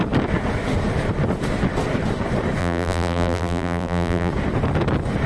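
Passenger train running at speed, heard from its open doorway: a loud, steady rumble of wheels on the rails with repeated clacks over the rail joints.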